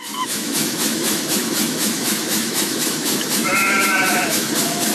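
Steady roar of a gas burner flame, with a brief wavering high tone about four seconds in.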